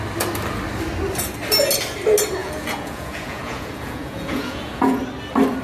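Light metallic clinks and taps of hand tools and feeler gauges being handled around an open primary drive, with two sharp clicks near the end.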